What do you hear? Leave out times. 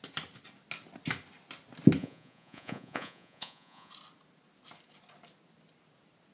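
A kitten scuffling with a fibrous cat toy on a wooden floor: scattered scratching, rustling, claw clicks and pattering, with a few louder thumps.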